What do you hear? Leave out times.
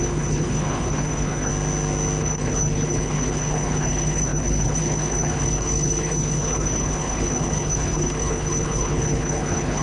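Steady electrical hum with a thin high-pitched whine above it, unchanging throughout.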